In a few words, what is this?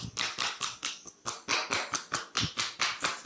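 hand tapping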